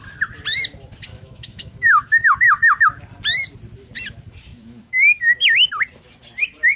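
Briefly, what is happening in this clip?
White-rumped shama of the Bornean race (murai borneo) singing: varied clear whistled phrases of quick falling slurs and short held high notes, ending in a run of repeated notes that speeds up into a fast trill.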